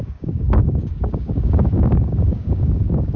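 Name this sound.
wind noise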